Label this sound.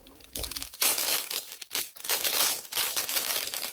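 foil wrapper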